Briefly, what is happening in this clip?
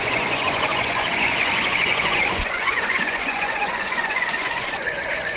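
1/10-scale RC rock bouncer's electric motor (Hobbywing AXE540 brushless) and Wraith transmission whining, the pitch wavering up and down with the throttle.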